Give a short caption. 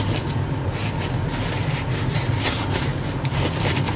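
Paper towel rubbed and dabbed against a plastic action figure, blotting off excess oil wash: irregular soft rustling and crinkling. A steady low hum runs underneath.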